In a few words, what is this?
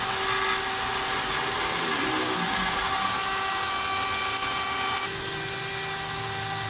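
CNC router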